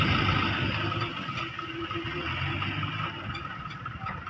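Diesel engines of a concrete mixer truck and a CAT mini excavator running steadily: a low rumble with a faint steady whine above it, a little louder near the start.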